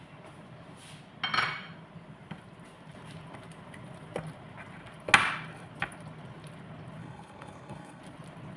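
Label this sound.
dishes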